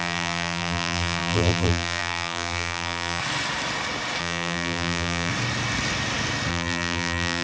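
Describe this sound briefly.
1969 Ford 140 garden tractor running with its mower deck engaged, mulching dry leaves: a steady engine drone with the blades chopping through the leaves.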